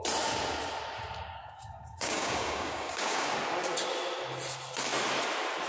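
Badminton rally: rackets striking the shuttlecock five times, each sharp crack followed by echo off the hard walls of the hall.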